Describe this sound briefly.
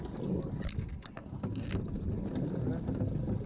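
Offshore fishing boat on the water: a steady low rumble of wind and water noise, with a few short sharp knocks scattered through it.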